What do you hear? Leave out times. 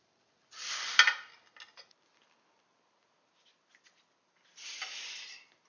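Hot pistol frame coming out of a hot-bluing salt tank.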